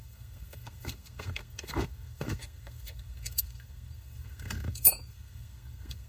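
Small metal clicks and knocks of a hand tool and parts being handled at the shift interlock cable mount on a Volvo S40 steering column as the cable is unbolted and pulled free, with a short ringing metal clink about five seconds in, over a steady low hum.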